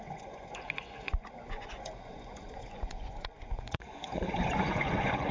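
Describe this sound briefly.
Scuba diver breathing through a regulator underwater.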